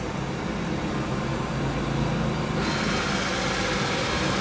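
Xiaomi Roborock S7 robot vacuum running: a steady suction-fan whir over a low hum. About three seconds in a higher hiss joins it and the sound grows slightly louder.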